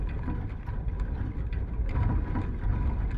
Easton Woods meet Covehithe Beach, Suffolk, UK - fallen tree
tree, slipped off the edge of the cliff above, horizontal on the sand, stripped of its bark by the relentless erosion of the sea, bound by metal chainlink fencing wrenched from its posts on the way down, decorated with dried seaweed, plastic shreds, detritus washed and caught in its tangled roots.
Stereo pair Jez Riley French contact microphones + SoundDevicesMixPre3
England, United Kingdom, 9 May 2022